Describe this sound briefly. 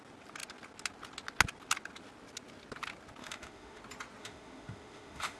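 Round plastic keycaps being pushed onto the red-stem switches of a mechanical keyboard.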